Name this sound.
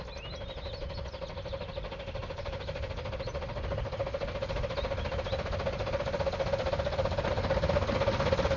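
steam train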